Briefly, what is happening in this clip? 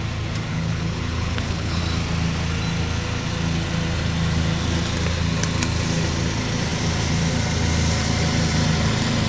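Kubota ride-on mower's engine and cutting deck running steadily as it mows grass.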